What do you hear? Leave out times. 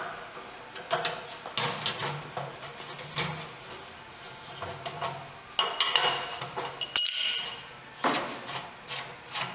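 Irregular metal clunks and scraping from a Shimpo RK-2 pottery wheel's steel housing as its feet are loosened with a wrench and unscrewed by hand.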